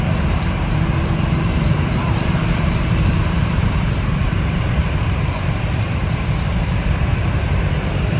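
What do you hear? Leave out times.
Steady low rumble of airliner jet engines on the runway mixed with road vehicles passing close by.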